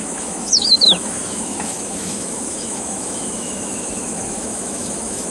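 Steady high-pitched insect buzz of the dry savanna. About half a second in, a bird gives a quick falling call of a few notes, the loudest sound, and later a fainter falling whistle.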